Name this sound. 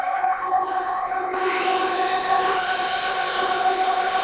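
chipping hammer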